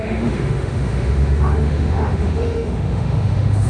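Steady low rumble of road traffic on a busy street, with faint indistinct voices now and then.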